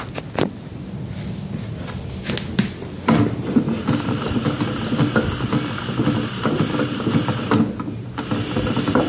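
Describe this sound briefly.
Toy AEG Lavamat washing machine.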